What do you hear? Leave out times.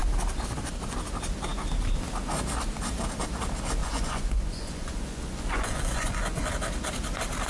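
Lamy fountain pen nib scratching faintly on journal paper as handwriting is written, in runs of short strokes with brief pauses between words.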